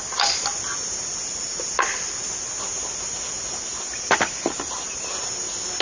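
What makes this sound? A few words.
gunshot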